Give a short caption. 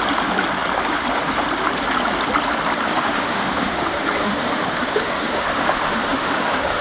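Shallow rocky creek babbling steadily as water runs over small drops between the rocks.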